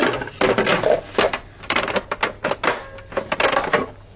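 Clear plastic lid being fitted and twisted shut on a Magimix food processor's bowl: a quick run of plastic clicks and knocks that stops about three and a half seconds in.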